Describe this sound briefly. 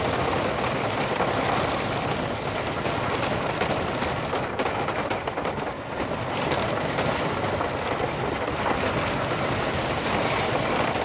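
Wooden roller coaster train running at speed over its wooden track: a steady, loud rumble and rattling clatter of the wheels on the rails.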